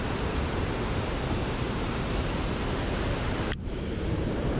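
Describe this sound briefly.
Steady, dense rush of water from the Iguazu Falls, an even noise heavy in the low end.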